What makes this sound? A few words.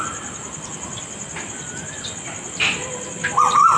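animal call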